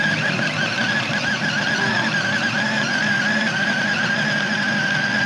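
Rico rechargeable mini vegetable chopper's electric motor running steadily with a high whine as its blades chop tomatoes. It starts abruptly when the top button is pressed.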